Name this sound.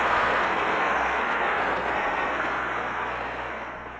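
audience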